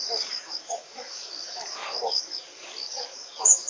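Forest ambience: a steady, high-pitched insect drone with many short bird chirps scattered through it, and one brief, sharp, high chirp near the end.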